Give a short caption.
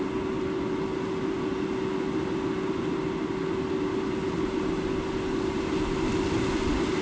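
Steady outdoor noise of flowing river water.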